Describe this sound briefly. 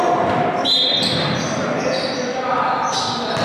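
A basketball bouncing on a hardwood gym floor in live play, mixed with players' voices, all echoing in a large hall. The impacts are short, sharp and irregular.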